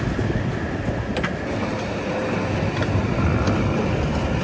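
Steady low rumble of wind and choppy water around a small open fishing boat, with a faint steady hum and a few light knocks.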